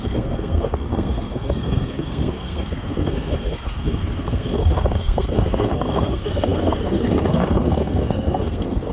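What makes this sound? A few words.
wind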